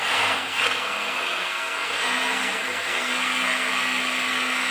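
Electric power drill running steadily as it bores holes for plastic wall plugs, its motor pitch holding steady and growing stronger from about two seconds in.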